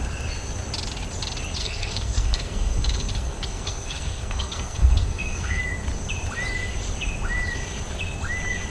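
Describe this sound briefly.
Tropical rainforest ambience.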